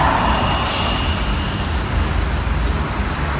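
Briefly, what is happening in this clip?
Cummins 4BT 3.9-litre four-cylinder turbo diesel running steadily at idle.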